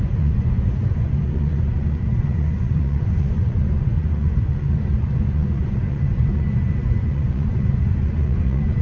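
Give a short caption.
Amtrak Acela Express passenger car at speed, heard from inside the cabin: a steady low rumble of wheels on rail, with a faint steady high tone above it.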